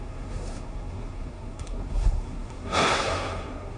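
A man sighs about three seconds in: a single short breath out that fades away. A couple of faint clicks come before it, over a low steady hum.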